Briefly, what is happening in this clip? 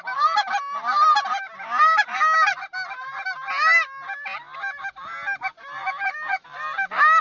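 A large flock of Canada geese honking as it flies over, many calls overlapping in a continuous loud chorus with brief lulls.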